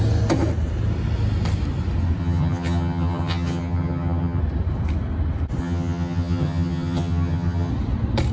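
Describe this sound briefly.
BMX bike riding over rough asphalt: its tyres rolling and the frame giving scattered sharp clicks and knocks, over a steady low rumble.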